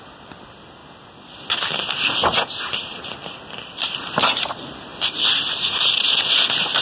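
Paper workbook pages being handled and turned: crisp rustling and crinkling with sharp snaps. It starts about one and a half seconds in, with the loudest snap near the middle, and stops shortly before the end.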